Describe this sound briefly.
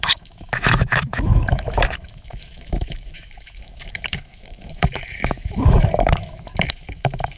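Muffled water sounds picked up by an underwater camera.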